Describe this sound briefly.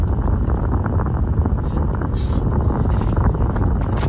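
Steady low rumble heard inside a car cabin, with faint, scattered small clicks and rustles over it.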